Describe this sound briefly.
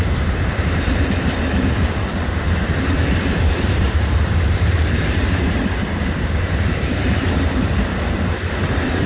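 Enclosed car-carrier wagons of a long freight train rolling past close by, steel wheels running over the rails with a steady loud rumble.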